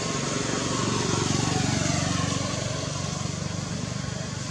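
A motor vehicle passing by: a low engine rumble that swells to its loudest about two seconds in and then fades, its pitch falling as it goes past.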